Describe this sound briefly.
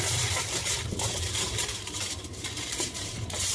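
Aluminium foil crinkling and crackling as it is folded and pressed by hand around a ham.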